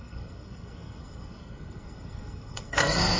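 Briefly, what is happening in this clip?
A faint low rumble.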